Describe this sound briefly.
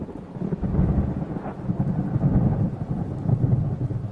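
Heavy rain with thunder.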